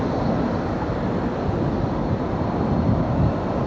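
Boeing 737-900ER's CFM56-7B turbofan engines running with a steady, deep rumble and a faint high whine as the airliner rolls away down the runway.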